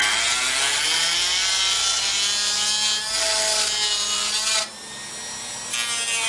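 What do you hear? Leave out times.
Power tool cutting through a widebody fender panel, its motor pitch sagging and rising as it bites into the material.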